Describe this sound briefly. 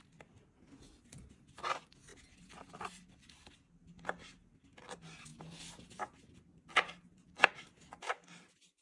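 Kitchen knife slicing and scoring ripe mango on a plastic cutting board.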